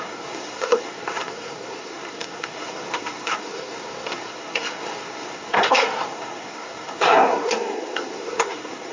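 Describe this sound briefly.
Handling noise as a fiber-optic patch cable is coiled and routed around spool brackets inside a metal media enclosure.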